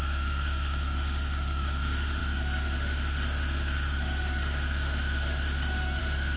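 Ram pickup's engine idling steadily, a deep, even drone with no revving.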